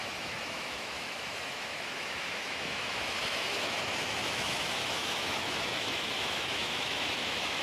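Ocean surf breaking and washing against a rocky lava shore, a steady rush of white water that swells louder about three seconds in.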